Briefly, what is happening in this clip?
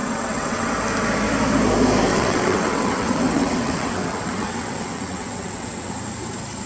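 Distant engine noise passing by.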